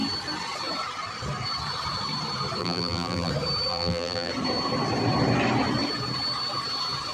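Handheld electric hot-air blower running steadily as it is played over the face of a cricket bat: a fan hiss with a thin, constant high whine.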